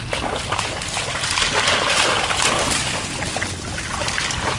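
Pond water splashing and sloshing as a monkey swims through it, a run of irregular small splashes that are densest in the middle.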